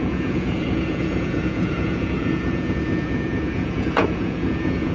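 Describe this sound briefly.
Label slitting machine with a turret rewinder running with a steady mechanical hum. Several short, sharp clacks are scattered through it as the rewind shafts and label rolls are handled.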